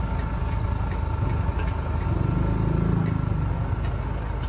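Noodles being stir-fried in a wok: a metal spatula scrapes and clinks against the wok several times over a steady low mechanical roar.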